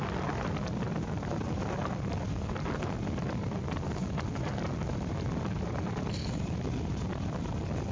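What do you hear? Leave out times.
Wind buffeting the microphone of a camera on a moving motorbike, mixed with the bike's engine and road noise: a loud, steady low rumble.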